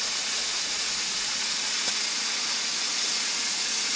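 Live steam locomotive hissing steadily, with no exhaust beat, and one faint click about two seconds in.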